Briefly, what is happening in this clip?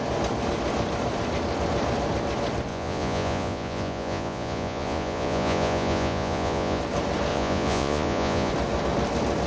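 EMD GP9 diesel-electric locomotive running steadily under way, heard from its cab: the 16-cylinder 567 diesel engine with a steady hum over it, and the wheels rolling along the rails.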